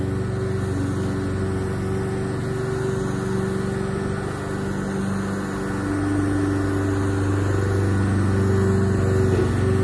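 The small motor of a cordless airbrush-style paint sprayer running steadily as it sprays a coating, a low hum that shifts slightly in pitch and gets a little louder about five and a half seconds in and again near the end.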